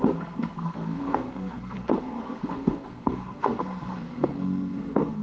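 Hands slapping and splashing the surface of a swimming pool, a dozen or so sharp smacks at an uneven pace, with a steady low hum underneath.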